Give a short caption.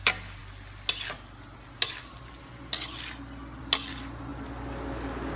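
Metal spatula stirring and tossing vegetables in a steel wok.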